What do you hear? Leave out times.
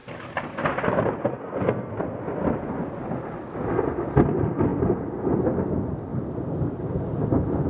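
Thunder from a close lightning strike.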